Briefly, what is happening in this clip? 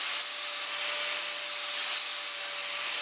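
Angle grinder starting up and grinding a steel piece flat, the motor's steady whine under a loud grinding hiss.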